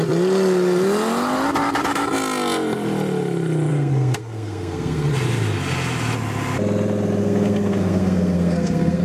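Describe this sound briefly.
Engine of a Suzuki SJ-based off-road trial special revving up and down again and again as it crawls over obstacles, its pitch rising and falling in long sweeps.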